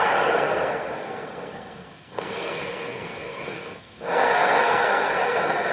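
A woman's slow, deep breathing close to a clip-on microphone: a loud breath of about two seconds, a quieter, hissier one, then another loud one.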